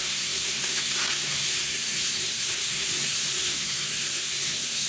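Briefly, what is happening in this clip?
Sliced pork sizzling in hot oil in a frying pan as it is stirred with wooden chopsticks: a steady frying hiss.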